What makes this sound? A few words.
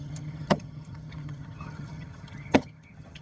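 truck door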